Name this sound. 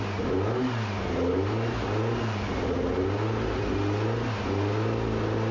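car engine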